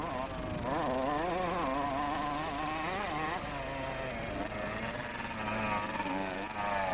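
Kawasaki KX60's small two-stroke single-cylinder engine revving up and down as the bike is ridden around the track, its pitch rising and falling quickly with the throttle. A louder, hissier stretch comes about a second in.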